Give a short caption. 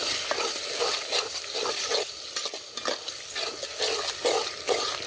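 Onions, green chillies and ginger sizzling in hot oil in a metal pot, with a steel spoon stirring and scraping them round the pot in repeated strokes.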